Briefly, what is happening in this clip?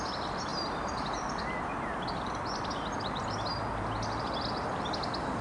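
Birds singing in many quick chirps over a steady low rumble from a Class 66 diesel locomotive's two-stroke V12 engine working a freight train some way off.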